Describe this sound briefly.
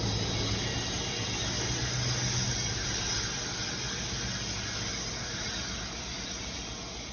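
GBRf Class 60 diesel freight locomotive passing at low speed, its eight-cylinder engine running.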